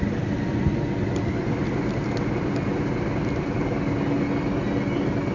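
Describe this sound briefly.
Steady hum and rumble of a Merseyrail electric train standing at a station platform, with a steady tone held throughout.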